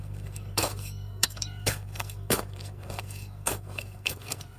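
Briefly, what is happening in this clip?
Steel shovel digging and scraping through dry, rocky soil, with loose stones clicking and clinking against the blade and each other.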